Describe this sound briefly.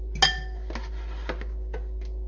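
A fork clinking and tapping against a ceramic bowl and an aluminium foil pan as baked sweet potato slices are lifted across.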